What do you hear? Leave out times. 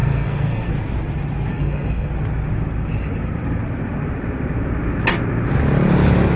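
Street traffic: a steady low rumble of motor vehicles with road noise.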